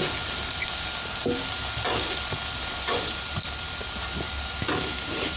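Shiitake-stem and wheat-gluten patties frying in a nonstick pan with a faint, steady sizzle, and a wooden spatula scraping and tapping the pan a few times as the pieces are pushed around.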